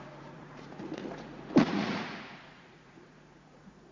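A judoka thrown with a foot sweep lands on the tatami mat about two seconds in: one sharp slap-and-thud of a breakfall that echoes briefly in the hall.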